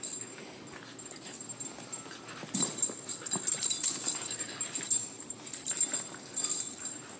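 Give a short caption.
Puppies play-fighting at close range: scuffling.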